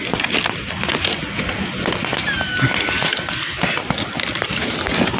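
Wood-fire embers crackling, with sharp, irregular pops a few times a second, as green peppers roast directly on the coals. A faint whistle-like call falls and then levels off near the middle.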